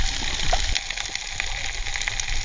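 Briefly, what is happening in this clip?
Underwater ambience on a night dive.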